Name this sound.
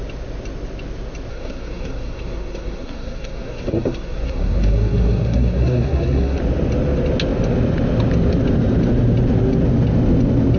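turn signal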